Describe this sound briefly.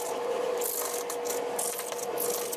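Chinese cleaver scraping through the skin of a small trout as it is scored and cut, on a plastic cutting board.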